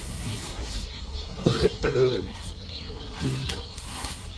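Short, low calls from a farm animal: two close together a little under two seconds in, and a weaker third about three and a half seconds in.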